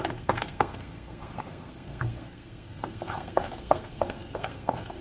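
A utensil stirring white sauce of milk and cornstarch in a pot on the stove, with irregular light taps and scrapes against the bottom of the pan. The sauce is thickening, stirred constantly to keep it from sticking.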